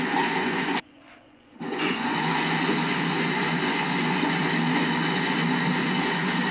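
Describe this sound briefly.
Electric countertop blender running, blending dates, milk and ice cubes into a milkshake with a loud, steady whir.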